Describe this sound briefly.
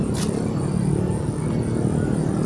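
Insects chirring in a steady, high, unbroken drone over a low, even background rumble, with a few sharp clicks scattered through.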